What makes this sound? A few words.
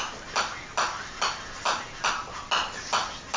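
golf ball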